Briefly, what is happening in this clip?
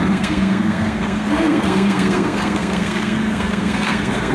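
Demolition excavator working its jaw attachment on a building: a steady drone from the machine with swells as it works, and a few sharp cracks and crunches of breaking debris.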